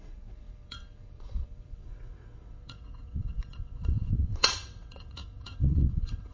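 Light metallic clinks and taps as snap-ring pliers are handled and fitted onto a steel snap ring in a billet aluminium transmission mid plate. The sharpest clink comes about two-thirds through, and some of the clinks ring briefly. There are a few dull knocks of the plate and tool against the padded bench.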